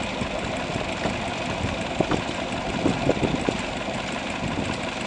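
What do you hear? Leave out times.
Small vertical stationary engine running steadily while belt-driving a small pump and a cream separator.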